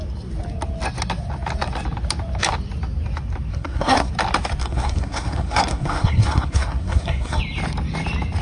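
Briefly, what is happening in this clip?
Scattered clicks and taps of a small screwdriver and a hard plastic toy car body being handled while a screw is driven into the car's underside.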